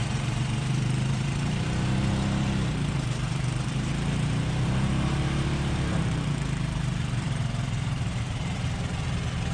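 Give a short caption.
Ariens Deluxe 24 two-stage snowblower engine running under load while clearing and throwing snow.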